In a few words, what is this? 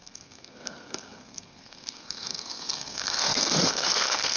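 rustling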